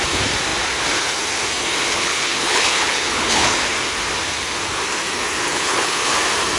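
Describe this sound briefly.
Strong gusting wind with heavy rain: a steady rushing that swells and eases with the gusts.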